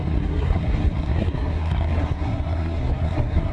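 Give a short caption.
V-twin cruiser motorcycle engine running at road speed, with steady wind and road noise.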